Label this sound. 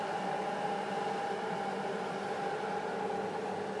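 freight train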